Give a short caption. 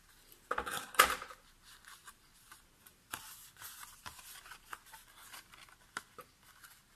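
Small scissors snipping short slits into cardstock, a series of separate snips.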